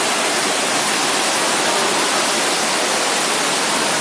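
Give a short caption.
Water falling in sheets from the ledges of a decorative fountain into its basin, a steady rushing splash.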